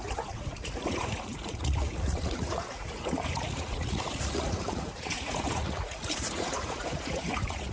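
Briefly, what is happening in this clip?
Packraft paddle strokes splashing in a flowing river, with wind buffeting the microphone.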